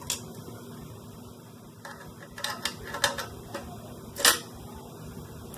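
Light metallic clicks and ticks of an adjustable wrench turning a small hex standoff out of a monitor's metal board bracket. The clicks come singly and in a short cluster, with one sharper click about four seconds in.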